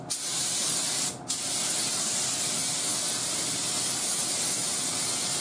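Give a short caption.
Gravity-feed paint spray gun hissing steadily as it lays on metallic blue base coat.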